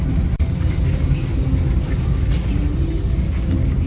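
Store background: a steady low rumble with faint distant voices, and a brief dropout about half a second in.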